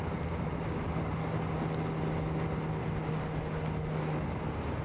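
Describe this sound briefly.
Yamaha MT-09's three-cylinder engine pulling out of corners.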